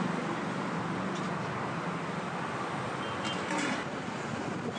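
Steady roadside traffic noise, with a brief clatter about three and a half seconds in.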